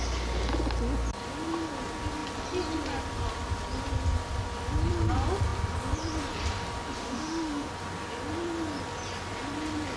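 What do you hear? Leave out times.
A dove cooing.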